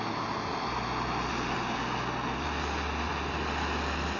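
Handheld torch flame burning with a steady hiss while it heats a nut. A low rumble joins in for about three seconds in the middle.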